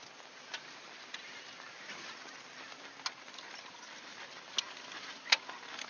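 Passengers moving about inside a coach: a steady background hiss with a handful of sharp knocks and clicks from seats and bags, the loudest one near the end.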